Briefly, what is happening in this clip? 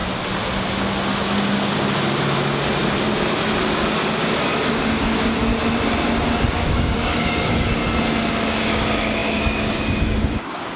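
Motorboat engine running on the water under wind noise on the microphone and the wash of waves.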